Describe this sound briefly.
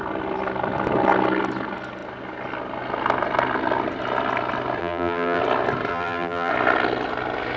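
Firefighting helicopter flying overhead.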